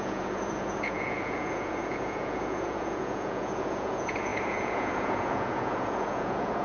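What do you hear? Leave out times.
Steady high chirring of insects over a low steady hum.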